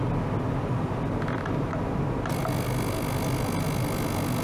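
Small tabletop ultrasonic cleaner running with a steady low hum and a few faint clicks; about two and a half seconds in, a thin high hiss joins.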